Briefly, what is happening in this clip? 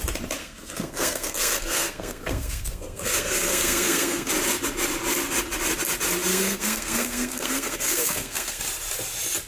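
Cardboard box being opened by hand: tabs and flaps pulled, card rustling, scraping and knocking against a stone tabletop. Later comes a longer rubbing with a short rising squeak as the polystyrene foam insert is worked out of the box.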